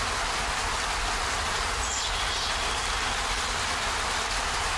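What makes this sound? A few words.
rain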